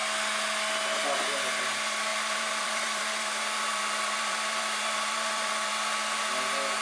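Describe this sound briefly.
A stick vacuum cleaner's motor running steadily, with a high whine and a humming tone.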